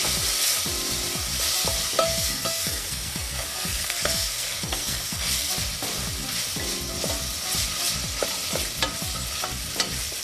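Diced vegetables sizzling in oil in a stainless steel pot while being stirred with a wooden spatula. A steady frying hiss runs throughout, broken by scattered scrapes and light knocks of the spatula against the pot.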